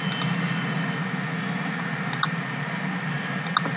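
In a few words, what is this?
computer mouse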